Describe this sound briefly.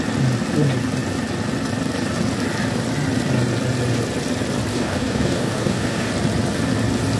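Steady roar of a gas burner under a small wok, with a tadka of oil, spices and tomato frying in it.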